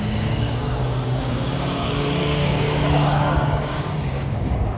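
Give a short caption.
Engines of banger racing cars running as they lap the oval, swelling and fading as cars go by.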